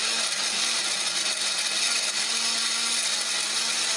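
Electric countertop blender running steadily, grinding chilies, shallots, garlic and candlenuts with a little water into a wet spice paste.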